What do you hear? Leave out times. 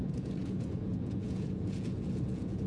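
Cabin noise inside an Embraer E190 airliner taxiing: a steady low drone from its turbofan engines.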